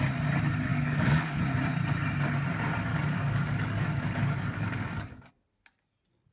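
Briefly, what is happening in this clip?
IZh Jupiter-5 two-stroke twin motorcycle engine idling with repeated short throttle blips, each a quick rise and fall in pitch.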